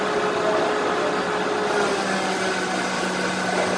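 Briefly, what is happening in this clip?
Rear-loader garbage compactor truck running stationary, a steady engine drone with held whining tones that shift in pitch a few times.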